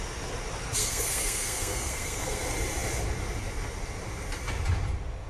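Pneumatic sliding doors of a JR 201 series commuter car closing: a hiss of compressed air for about two seconds, then a thud as the door leaves shut about four and a half seconds in, over the stationary train's steady low hum.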